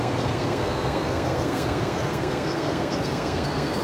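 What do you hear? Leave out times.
Steady rush of a fast-flowing river running over rocks, with water spilling over a weir upstream.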